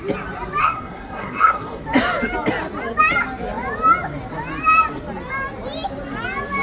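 Children's voices: chattering, calling and shouting while they play, in short high bursts with a few louder shouts.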